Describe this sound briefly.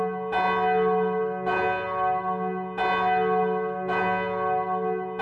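A large swinging bronze church bell, cast by Michiels of Tournai in 1957, starts ringing: the first strokes are softer as it swings up.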